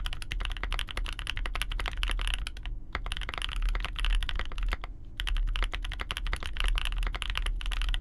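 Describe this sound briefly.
Typing on a Mode65 aluminium mechanical keyboard with lubed Gazzew Boba U4T tactile switches, a POM plate and GMK keycaps: a dense, steady run of keystrokes with a few short pauses.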